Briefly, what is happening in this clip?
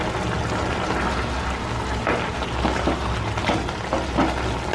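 Chicken, potatoes and tomatoes sizzling in a non-stick frying pan while a spatula stirs them, with frequent scrapes and taps against the pan.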